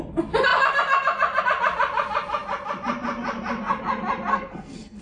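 A woman laughing hard: a long run of rapid, evenly spaced ha-ha pulses that slowly fall in pitch, lasting about four seconds.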